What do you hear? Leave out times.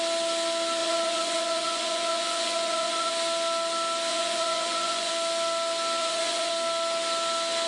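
CNC machining spindle turning an OSG WXL-LN-EBD long-neck ball end mill at 20,000 rpm while it mills NAK80 mould steel, giving a steady whine whose tones sit in step with the spindle speed. A constant hiss of the coolant jet runs under it.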